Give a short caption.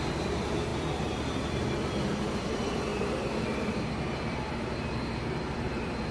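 Machinery running steadily and loudly.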